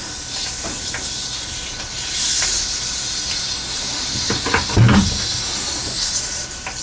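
Water draining from a freshly cut half-inch copper supply pipe into a plastic bucket, a steady trickle of the water still left in the line. One dull thump sounds about two-thirds of the way through.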